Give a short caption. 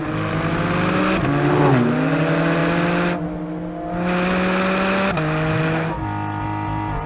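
Porsche 718 Cayman GT4 RS's naturally aspirated flat-six revving hard on track. Its pitch climbs and drops back again and again as it accelerates and changes gear.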